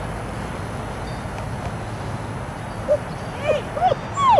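German shepherd puppies yipping: a few short, high yelps that rise and fall in pitch, starting about two and a half seconds in, the loudest near the end.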